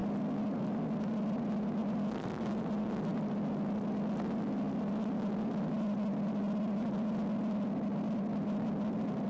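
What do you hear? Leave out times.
Wind rushing over the microphone and tyre roar on asphalt during a fast downhill bicycle ride: a loud, steady rushing with a low hum underneath.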